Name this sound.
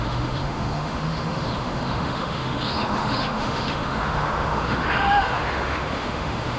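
bird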